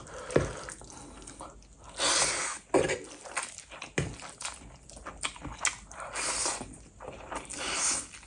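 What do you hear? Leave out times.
Close-miked eating of instant noodles.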